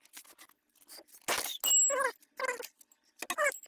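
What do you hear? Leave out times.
Hand tools clinking and knocking on a brake caliper bracket bolt as a socket, torque-angle gauge and long wrench are set on it.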